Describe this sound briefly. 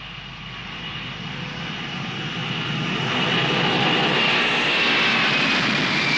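Boeing 747 jet airliner's engines on the runway, growing steadily louder as it comes closer.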